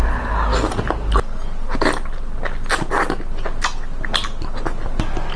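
Close-up eating sounds of instant cuanki noodle soup: noodles slurped off a spoon and chewed, with many short wet mouth clicks.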